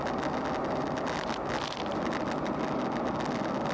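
Steady road noise inside a car's cabin while cruising on the highway: engine hum, tyre roar and wind. There is a brief louder hiss just under two seconds in.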